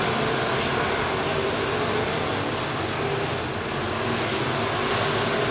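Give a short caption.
A pack of crate late model race cars racing on a dirt oval, their crate V8 engines running hard in a steady, continuous blend of many engines.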